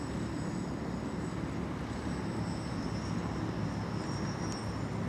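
Small FPV quadcopter's brushless motors and propellers buzzing steadily in flight, a thin high whine over a steady low rumble.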